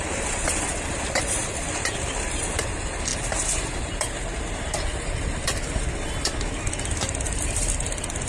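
Railway motor trolley running along the track: a steady low engine rumble with a sharp click repeating about every three-quarters of a second as it rolls along the rails.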